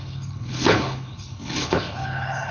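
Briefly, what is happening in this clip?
Kitchen knife slicing through an onion and knocking on a plastic cutting board.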